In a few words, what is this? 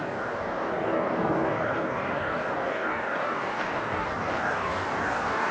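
jet airliner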